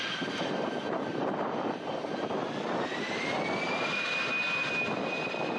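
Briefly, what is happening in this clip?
Airbus A319 jet engines spooling up to takeoff thrust.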